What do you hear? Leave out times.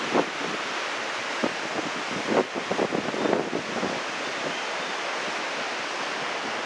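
Steady rushing of a whitewater mountain river in the gorge below.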